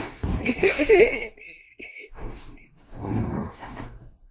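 A dog vocalizing in short bursts, loudest in the first second and a half, with a second burst a couple of seconds later.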